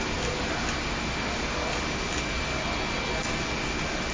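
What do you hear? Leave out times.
Hands handling a modelling-clay doll, fitting and pressing its hat on.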